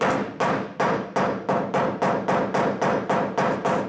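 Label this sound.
hammer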